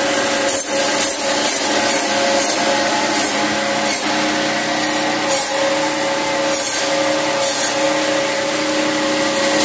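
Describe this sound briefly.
La Minerva electric meat band saw running with a steady hum and high whine, its blade rasping in short, repeated strokes as bone-in mutton is pushed through and cut into cubes.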